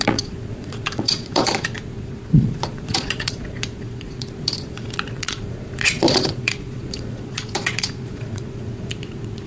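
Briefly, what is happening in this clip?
Utility knife blade cutting and shaving through dry, crumbly recycled soap, making many short, irregular crunching crackles as pieces break away.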